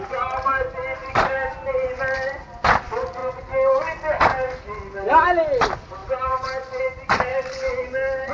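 A male voice chanting a Shia mourning lament (latmiya), with mourners beating their chests (latam) in unison, one sharp strike about every second and a half.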